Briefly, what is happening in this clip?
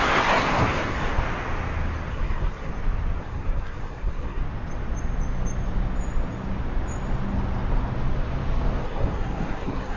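Street traffic: one vehicle passes close by.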